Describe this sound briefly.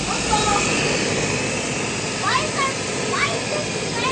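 Electric blender running at full speed, blending frozen strawberries, banana, milk and yogurt into a smoothie.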